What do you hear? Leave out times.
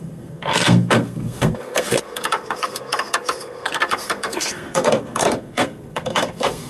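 Clicks, taps and knocks of a chrome bathtub overflow cover plate and a screwdriver being handled against the tub while the plate is fitted.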